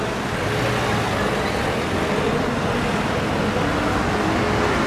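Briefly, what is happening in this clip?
City street traffic noise.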